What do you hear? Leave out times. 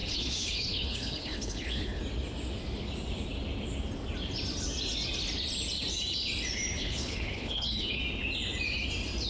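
Chorus of small songbirds chirping and twittering continuously over a low, steady background rumble.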